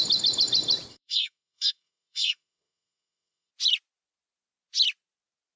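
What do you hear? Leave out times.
Small songbird calling: a quick trill of about ten high notes.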